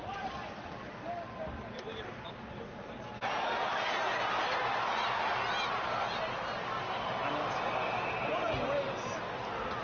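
Hockey arena crowd noise heard from rinkside, a dense mix of many voices, with scattered knocks of sticks and puck against the boards and glass. The crowd noise jumps abruptly louder about three seconds in.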